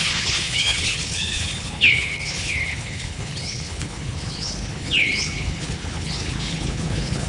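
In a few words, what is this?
animal call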